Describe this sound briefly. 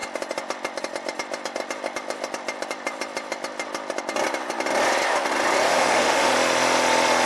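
Husqvarna 372XP two-stroke chainsaw running at high speed.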